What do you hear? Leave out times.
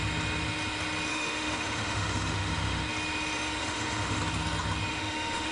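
Electric hand mixer running steadily at speed, a constant motor whine as its twin beaters whip egg whites in a glass measuring cup, beating them toward stiff peaks.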